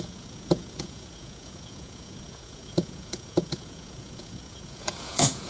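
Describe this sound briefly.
Keys of a small plastic number keypad being pressed one after another, a string of soft clicks.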